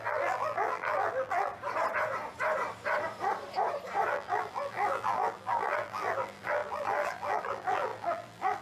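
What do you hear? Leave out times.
Dogs barking continuously, many rapid overlapping barks with hardly a pause, over a faint steady low hum.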